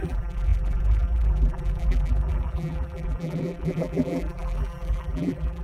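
Fishing boat's engine running with a steady low rumble over wash and wind noise on the microphone, with a few brief sharper sounds about three and a half seconds in.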